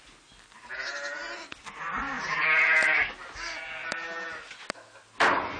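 Sheep bleating in a pen: three drawn-out bleats, the loudest about halfway through. A few sharp knocks and a loud scuffling noise follow near the end.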